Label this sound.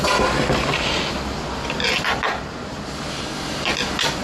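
dishes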